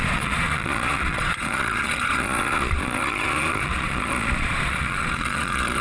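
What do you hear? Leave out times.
Sport quad (ATV) engine heard on board at speed, its pitch rising and falling over and over as the throttle opens and closes, over a constant rushing noise and occasional knocks from the rough dirt track.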